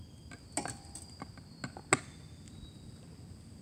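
Fibreglass armour parts clicking and knocking as they are handled, with one sharp click about two seconds in as a side piece snaps onto the chest plate, held by a strong magnet. A faint steady high insect buzz runs underneath.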